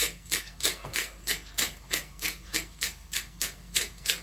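Black pepper being sprinkled by hand over raw potato wedges: a steady rhythm of short rasping strokes, about three a second.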